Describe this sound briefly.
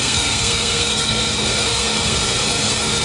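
Hauschild SpeedMixer, a dual asymmetric centrifugal lab mixer, running steadily at speed while ceramic grinding beads grind coated aspirin tablets to powder in its cup. The machine's sound is even, with a constant pitch.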